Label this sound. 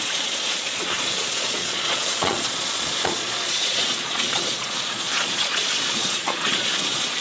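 running water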